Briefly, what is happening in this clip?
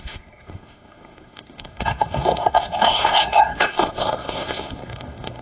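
Metal camp cookware and utensils clinking and scraping.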